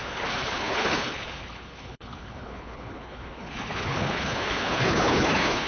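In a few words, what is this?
ocean waves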